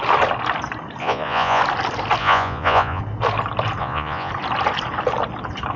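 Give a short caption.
A stand-up paddleboard paddle working through the water, with irregular splashing and trickling.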